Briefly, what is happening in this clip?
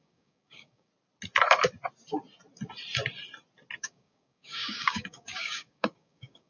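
Computer keyboard typing in several short bursts of keystrokes with pauses between them.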